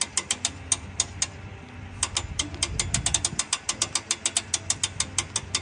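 Fast, even mechanical clicking, many clicks a second, over a steady low hum; the clicking pauses briefly about one and a half seconds in and stops shortly before the end.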